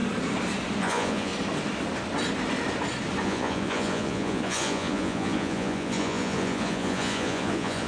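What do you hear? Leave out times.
Freight train's tank cars and boxcars rolling past, a steady rumble of steel wheels on rail with a clickety-clack of wheels crossing rail joints.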